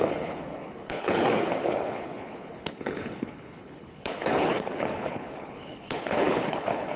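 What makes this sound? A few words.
fireworks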